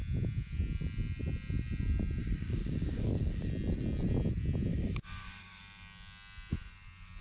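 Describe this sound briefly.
Electric hair clippers buzzing steadily as they cut short hair.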